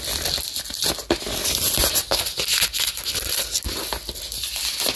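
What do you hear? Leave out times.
Tissue paper rustling and crinkling as hands unfold it and push it aside in a cardboard box, in irregular handfuls, with a few sharper knocks and crackles from the box being handled.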